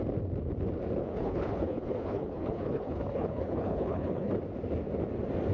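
Blizzard wind buffeting the microphone in a steady rush, with the low rumble of an approaching 060-DA (LDE2100) diesel-electric locomotive's Sulzer engine underneath.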